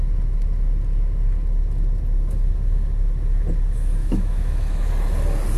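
Steady low rumble of a coach's engine and running noise heard from inside the driver's cab, with a couple of faint clicks about three and a half seconds in.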